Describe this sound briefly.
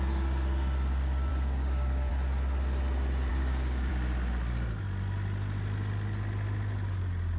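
Kubota R520 compact wheel loader's diesel engine running under load while it scoops and dumps mulch. Its pitch dips and recovers several times as the operator works the bucket and changes direction.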